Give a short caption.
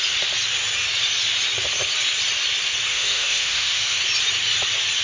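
A large flock of birds in the treetops, many calling at once in a dense, steady high-pitched chatter.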